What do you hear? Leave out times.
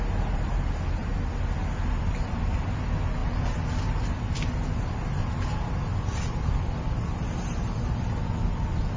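A chorus of insects calling in one steady, high-pitched, unbroken tone, over a low background rumble.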